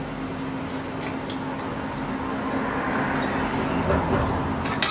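Light metallic clicks and scraping from a T-handle hex key turning 4 mm countersunk screws into a small sensor bracket, over a steady low hum. The sound cuts off abruptly just before the end.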